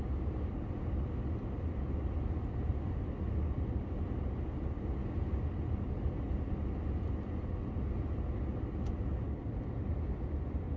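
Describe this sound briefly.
DAF CF 480 lorry's straight-six diesel engine and road noise at a steady cruise: a constant low drone, with a few faint knocks now and then.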